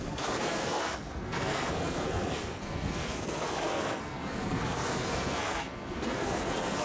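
Skis hissing and scraping over snow at speed, swelling and easing about every second and a half as the skier turns, with wind buffeting the microphone.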